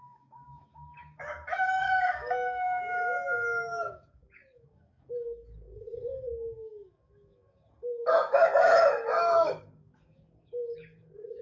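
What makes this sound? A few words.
rooster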